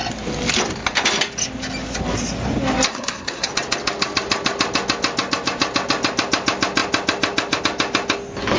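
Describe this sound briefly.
Hydraulic rock breaker on a JCB JS160 tracked excavator hammering rock, with the excavator's diesel engine running beneath.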